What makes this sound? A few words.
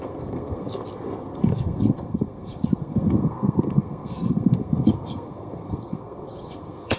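air rifle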